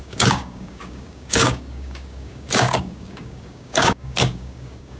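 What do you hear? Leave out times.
Hands squeezing and pressing slime, giving a run of short crackling pops and squelches at an irregular pace. A soft white slime comes first.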